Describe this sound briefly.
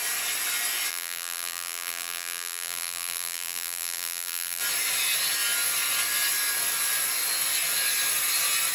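Corded circular saw ripping lengthwise through a freshly milled softwood slab, cutting steadily under load. It is making 2x4s by a freehand cut along a traced line.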